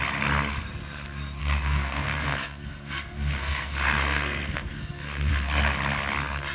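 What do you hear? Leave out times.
Electric RC helicopter, a Specter 700 with an Egodrift 4530HS motor and 710 mm blades, in 3D flight: the main rotor, held by the governor at about 2200 rpm, gives a steady low hum.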